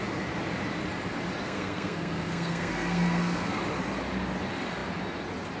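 Street traffic: a steady rumble of passing cars and tyres on the road, with one vehicle's engine hum growing louder around the middle and then fading.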